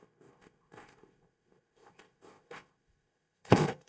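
A foil-backed plastic pouch being cut open with a small knife: faint scattered crinkles and clicks, then one brief loud rustle of the pouch near the end.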